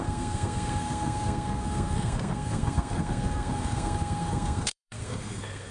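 Motorboat under way at speed: wind buffeting the microphone over the running engine and rushing water, with a steady whine. The sound cuts out abruptly about four and a half seconds in.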